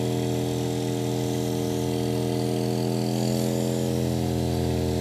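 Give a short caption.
Percussive massage gun running against the muscles of the upper back.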